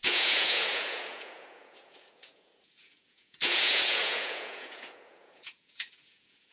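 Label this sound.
rifle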